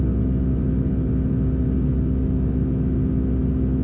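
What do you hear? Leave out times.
Boeing 757-200's jet engines running steadily, heard inside the passenger cabin as a constant droning hum with several held tones over a low rumble.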